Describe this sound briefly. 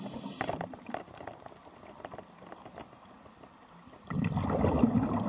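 Scuba diver's regulator breathing, heard underwater.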